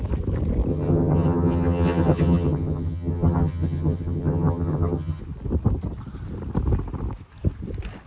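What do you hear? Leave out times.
Wind buffeting the microphone over the wash of sea water around a small wooden boat.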